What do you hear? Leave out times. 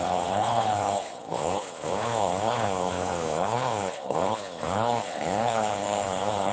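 A STIHL chainsaw runs at high revs while ripping a coconut trunk lengthwise. Its note wavers constantly under the load of the cut, with a few brief dips where the throttle eases.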